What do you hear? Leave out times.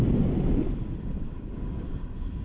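Wind rushing over an action camera's microphone in tandem paraglider flight: a steady, low buffeting.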